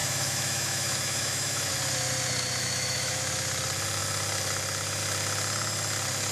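Electric drill running steadily under load, its bit boring through a Chevrolet truck's steering column cover into the metal ignition lock housing to reach the lock bar that keeps the ignition cylinder from turning.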